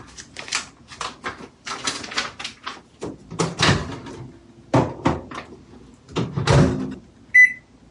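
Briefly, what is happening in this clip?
Kitchen handling noises: scattered knocks, clatter and rustling of containers and food packaging on a stone countertop.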